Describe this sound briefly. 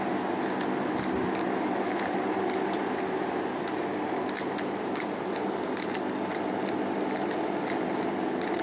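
Plastic 3x3 Rubik's cube being turned by hand: irregular clicks of the layers snapping round, some coming in quick runs. A steady background hum runs under them.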